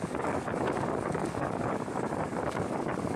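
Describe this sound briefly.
Wind buffeting the microphone on a moving motorbike, over the engine and road noise, in gusts that come and go.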